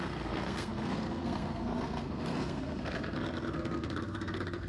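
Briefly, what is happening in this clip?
Side-by-side UTV engines idling steadily while the machines wait, stationary, to race: the CFMOTO ZForce 950 Sport with another side-by-side running alongside.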